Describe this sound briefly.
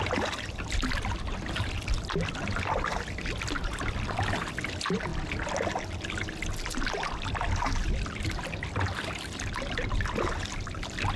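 Kayak paddle strokes in calm water: the blades dipping and splashing.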